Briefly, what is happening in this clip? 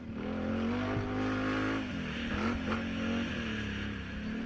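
Can-Am Renegade 800R quad's V-twin engine revving hard under racing load, its pitch repeatedly climbing and dropping with throttle and gear changes.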